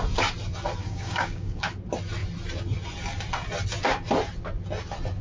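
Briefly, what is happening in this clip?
Clear plastic bag and bubble wrap crinkling and rustling as a ceramic dish is unwrapped by hand, with scattered sharp crackles and two loud ones close together late on.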